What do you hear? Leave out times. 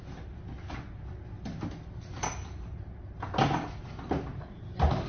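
Knocks and clatters of things being handled in a kitchen, like cupboard doors or containers, over a steady low hum.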